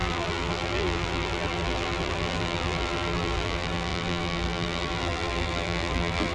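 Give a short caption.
A heavy truck engine idling steadily, a constant low hum.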